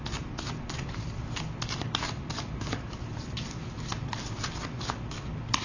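Tarot deck shuffled by hand: a faint, quick run of card flicks, several a second.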